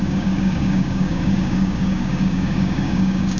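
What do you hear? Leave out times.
Pickup truck engines held at steady revs under load as one pickup tows another through deep mud on a strap.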